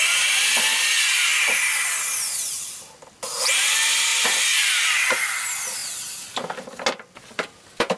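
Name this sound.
power drill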